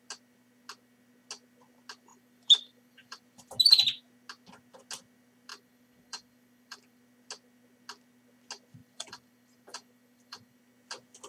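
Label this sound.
canary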